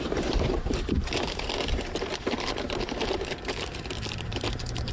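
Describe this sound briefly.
Rummaging through fishing tackle: a quick run of small, irregular plastic clicks and crinkles.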